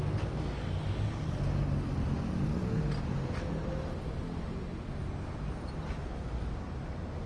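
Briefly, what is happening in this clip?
City street traffic: motor vehicle engines running, with a steady low engine rumble throughout and a few faint ticks.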